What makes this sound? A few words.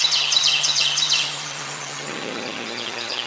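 bird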